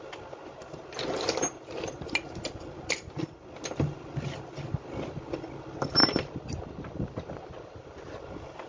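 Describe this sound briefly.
Handling noise: scattered clicks and knocks.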